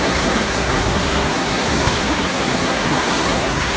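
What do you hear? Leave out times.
Fast glacial river, the Matter Vispa, rushing white through a concrete-walled channel as a steady roar of water.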